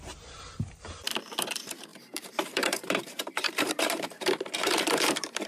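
Plastic trim clips and the plastic cover over a Toyota Camry Hybrid's battery pack being pried and pulled off: quiet handling at first, then a dense run of sharp plastic clicks and rattles from about two and a half seconds in.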